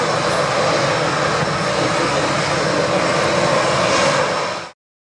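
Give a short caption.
Swiss Airbus A319's twin CFM56 turbofans running loud and steady as it lines up on the runway.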